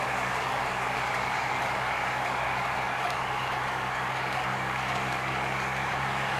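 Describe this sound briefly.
Motor-vehicle engine and road noise heard from inside a moving car.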